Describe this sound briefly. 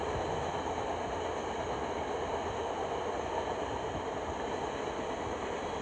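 A passenger train passing, led by VIA Rail F40PH-3D diesel-electric locomotives.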